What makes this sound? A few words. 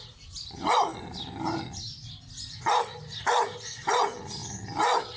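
dog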